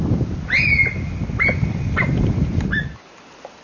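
Sika deer whistling: one longer whistle that sweeps up and holds, then three shorter ones, over a low rumble that cuts off about three seconds in.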